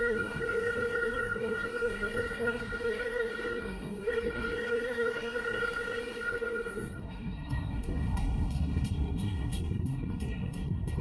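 Steam locomotive whistle sounding one long chord-like blast of about eight seconds, wavering briefly midway, over the rumble of the moving train. A quick regular ticking from the running train follows.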